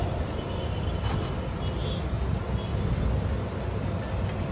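A steady low rumble of background noise, with a few faint high tones and a couple of light clicks.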